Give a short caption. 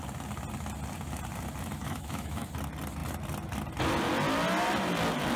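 Drag car engine revving hard during a burnout.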